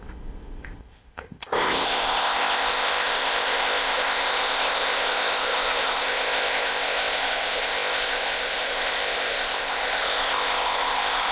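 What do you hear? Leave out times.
Drill press spinning an abrasive sanding drum, with a small metal part held against it: a steady hiss of grinding with a motor whine underneath.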